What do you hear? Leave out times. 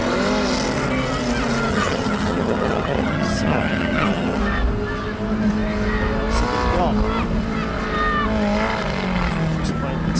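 Banger-racing car engines revving hard, their pitch rising and falling, as a two-litre banger spins its wheels on the shale in a cloud of tyre smoke. A few short sharp clacks come through.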